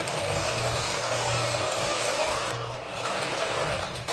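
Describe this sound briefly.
Remote-control toy garbage truck's small electric motor and plastic gears whirring steadily as it drives across a tiled floor.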